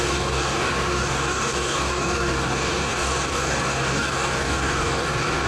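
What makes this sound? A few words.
electric winch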